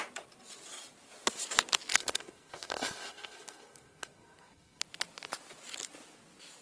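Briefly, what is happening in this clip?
Irregular sharp clicks and short crackling rustles of handling.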